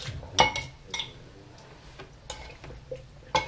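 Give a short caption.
Glass bowl clinking against a glass blender jar as date soaking water is poured in.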